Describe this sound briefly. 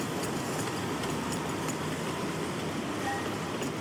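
Stainless-steel passenger cars of VIA Rail's The Canadian rolling slowly out over the station-yard tracks.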